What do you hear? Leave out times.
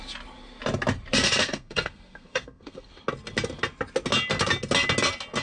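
Plastic cover of a small garage consumer unit being fitted by hand: a string of clicks, knocks and light rattles of plastic on plastic.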